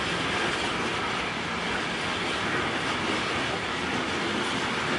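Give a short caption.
Freight train of tank wagons rolling past, its wheels running steadily on the rails.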